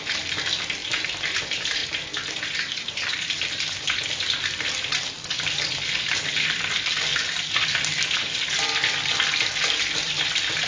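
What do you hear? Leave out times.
Pork leg deep-frying in hot oil in a wok, sizzling with dense crackles and pops.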